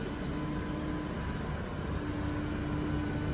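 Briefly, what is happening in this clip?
Wheel loader with a Larue snowblower attachment running steadily, its diesel engine and blower throwing snow into a dump truck.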